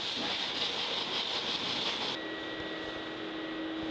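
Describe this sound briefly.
Sandpaper on a sanding block rubbed back and forth over the plywood hull of a stitch-and-glue kayak, a steady rough scratching.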